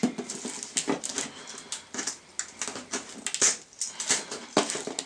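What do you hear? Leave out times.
Handling noise from a taped cardboard parcel: irregular scraping, rustling and knocks as its black plastic corner protectors are worked off the box.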